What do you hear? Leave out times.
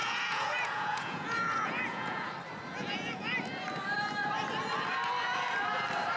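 Several people's voices calling and talking, indistinct and overlapping, with no single loud event.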